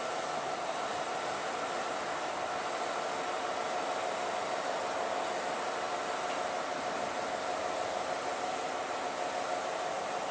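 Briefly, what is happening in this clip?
Truck-mounted crane's engine and hydraulic pump running steadily under load, with a constant whine over the engine noise as the crane lifts a heavy load.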